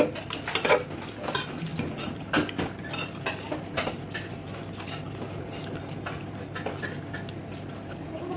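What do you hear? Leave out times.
Metal spoon and fork clinking and scraping against glass bowls and plates as someone eats.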